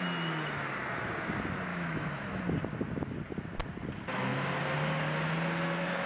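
Engine of a Kia Sportage SUV stuck in a muddy rut, revving up and down in pitch as it works to get out. There is a burst of crackle, then a single sharp click about three and a half seconds in.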